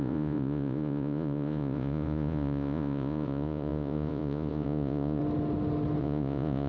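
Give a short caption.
Bass boat's large outboard motor running under way.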